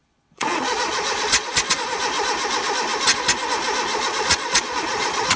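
Fiat carburettor petrol engine starting about half a second in and turning over unevenly, with repeated sharp pops spaced irregularly, roughly every half second to a second. The pops are the backfiring through the carburettor on starting that the owner complains of.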